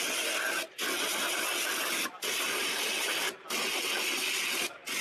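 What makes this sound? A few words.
spray gun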